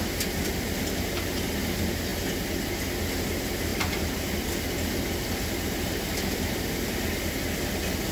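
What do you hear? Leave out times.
Multicrop thresher running steadily: a continuous loud mechanical drone with a strong low hum underneath.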